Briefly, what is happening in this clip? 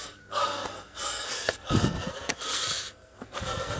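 A man breathing hard and fast, a quick series of heavy puffed breaths, while moving through tall grass and weeds, with a few low thuds along the way.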